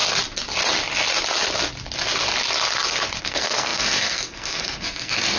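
Clear plastic bag crinkling as hands pull at it and handle the bundle of small bags of diamond-painting drills inside, an irregular crackly rustle.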